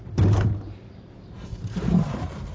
Sound effects > Other mechanisms, engines, machines
250629 Albi Marché couvert - Bin - MKE600
Subject : Bins near the "marché couvert". Date YMD : 2025 June 29 Sunday Morning (07h30-08h30) Location : Albi 81000 Tarn Occitanie France. Sennheiser MKE600 with stock windcover P48, no filter. Weather : Sunny no wind/cloud. Processing : Trimmed in Audacity. Notes : There’s “Pause Guitare” being installed. So you may hear construction work in the background. Tips : With the handheld nature of it all. You may want to add a HPF even if only 30-40hz.
Sunday, 2025, Shotgun-mic, 81000, Albi, closing, Morning, bin, June, City, Occitanie, MKE600, Early-morning, Hypercardioid, cling, opening, open, clang, close, Tarn, France, recessed-bin, Outdoor